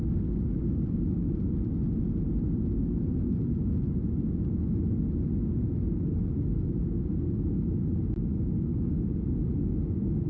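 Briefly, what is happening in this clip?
Cabin noise of a Boeing 737-800 in flight, heard from a window seat behind the wing: the CFM56-7B engines and the airflow past the fuselage make a deep, steady rumble that does not change.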